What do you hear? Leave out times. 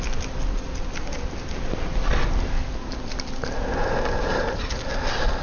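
Dry rub being shaken from a shaker bottle onto a slab of pork side ribs: a light, irregular patter of quick clicks from the granules and shaker.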